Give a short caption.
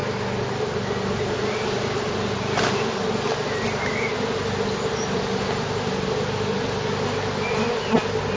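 A disturbed honey bee colony buzzing steadily as the bees are scooped by hand into a hive box.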